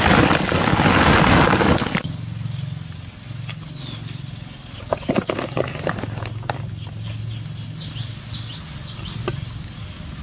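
Dry rustling of a woven plastic sack and leafy plants as dug-up bulbs are pushed into it, for about two and a half seconds, followed by a few light knocks as it is handled. A bird chirps several times in quick falling notes near the end.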